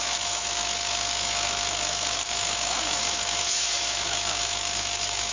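Vibratory cap-feeding bowl of a GZ-50 vial crimping machine running, with aluminium vial caps rattling steadily along its spiral track. Underneath is a steady low electric hum and a thin steady tone.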